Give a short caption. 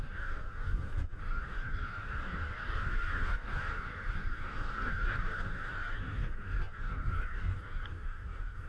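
Skis hissing and scraping over wind-crusted snow on a downhill run.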